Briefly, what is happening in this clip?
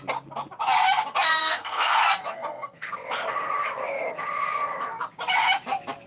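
Frightened roosters squawking and clucking in alarm: a dense run of short, loud, harsh calls in quick succession, with a few longer calls among them.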